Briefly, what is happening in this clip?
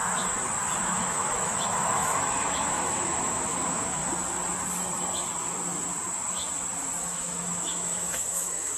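A steady high-pitched insect trill.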